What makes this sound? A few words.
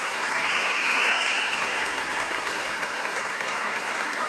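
applause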